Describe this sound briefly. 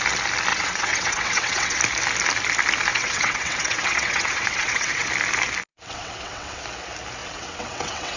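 Whiting fillets frying in hot oil with a loud, dense sizzle.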